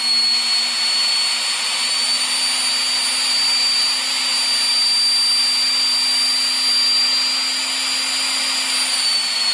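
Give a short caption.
Electric centrifugal blower serving as a homemade jet engine's supercharger, running on its own with no combustion. Its whine climbs steadily in pitch as its speed controller is turned up, holds level.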